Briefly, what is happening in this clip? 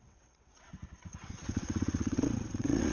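Dirt bike engine heard from the rider's seat while the bike is ridden over a rocky trail.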